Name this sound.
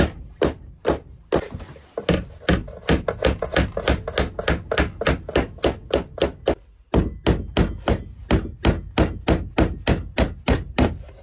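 hammer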